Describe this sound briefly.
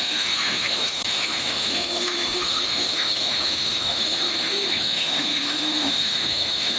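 Water pouring in thin streams from a bamboo fountain and splashing steadily into a wishing well.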